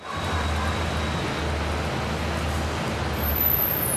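Airport shuttle bus at the curb, its engine giving a steady low rumble amid traffic noise.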